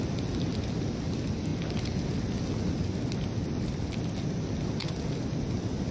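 Eggs sizzling and crackling in a frying pan on a canister camp stove, over a steady low rush of ocean surf. A single sharp click about four and a half seconds in.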